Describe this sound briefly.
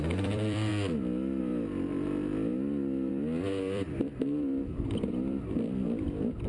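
Dirt bike engine running under throttle while riding a dirt trail, the revs rising and falling with the throttle.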